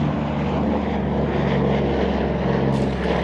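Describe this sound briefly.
Propeller aircraft's piston engines running steadily in flight: an even, low drone with rushing air noise over it.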